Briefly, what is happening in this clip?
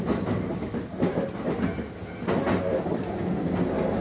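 Kintetsu Ikoma Line electric commuter train running, heard from just behind the driver's cab. A steady running noise, with the wheels clicking over rail joints at uneven intervals.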